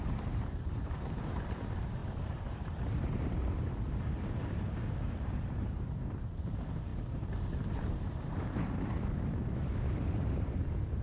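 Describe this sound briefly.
Steady wind rushing over the microphone of a skier moving fast downhill.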